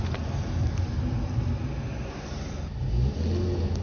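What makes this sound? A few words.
car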